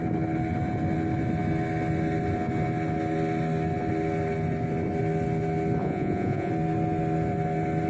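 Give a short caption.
A motorboat's engine running steadily while the boat cruises, a constant drone that holds one pitch throughout.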